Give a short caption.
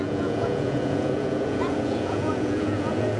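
A pack of dwarf race cars' motorcycle engines running together as the cars circle the dirt oval in formation, the pitches of the many engines rising and falling against one another.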